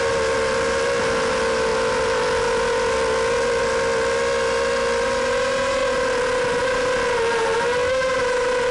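FPV racing quadcopter's brushless motors and propellers whining at a steady high pitch, the tone sagging slightly just after the start and again near the end before climbing back.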